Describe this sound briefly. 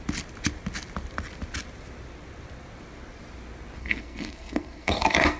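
Kitchen knife slicing an onion on a cutting board.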